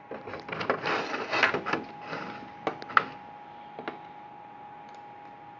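Rubbing and knocking handling noise for about two seconds, then a few separate sharp clicks, under a faint steady whine.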